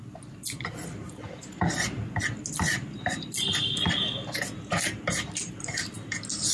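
Close-up eating sounds of Maggi instant noodles being chewed, with wooden chopsticks clicking and tapping against the board and dish. A few sharper taps stand out about two, three and four seconds in, and a brief hiss comes near the end.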